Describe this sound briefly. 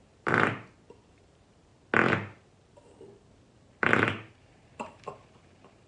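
A man passing gas.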